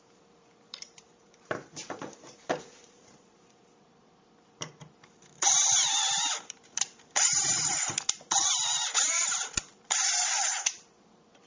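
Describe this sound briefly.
Hand tools and small parts being handled on a workbench.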